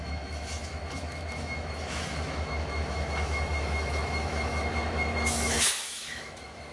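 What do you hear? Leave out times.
Train rolling past at close range: a deep steady rumble with rapid wheel clatter and a thin high tone held over it. The sound grows louder.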